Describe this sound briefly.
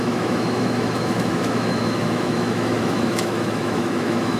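Boeing 767 cockpit during the landing rollout: steady engine and airflow noise with a low hum and a faint high whine, and a few sharp clicks.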